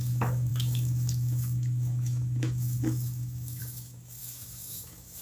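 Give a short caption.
Eating by hand: soft wet chewing and small smacking clicks.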